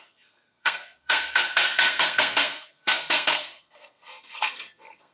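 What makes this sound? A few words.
hammer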